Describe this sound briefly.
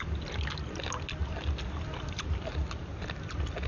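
Scattered small crackles and clicks of a cabbage leaf and live small fish being handled.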